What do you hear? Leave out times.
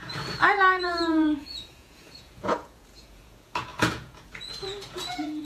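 A pet animal calling again and again.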